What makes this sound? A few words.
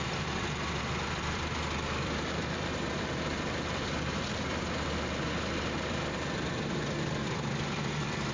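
truck engine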